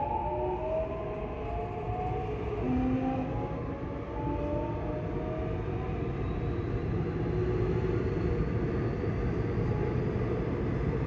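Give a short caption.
Mitsubishi IGBT-VVVF inverter and traction motors of a Seoul Metro Line 6 train, heard from inside the car.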